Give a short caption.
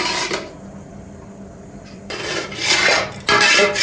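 A long metal skimmer scrapes and knocks against an aluminium colander and a steel pot as drained, parboiled rice is scooped and dropped into the pot for steaming. There are four strokes.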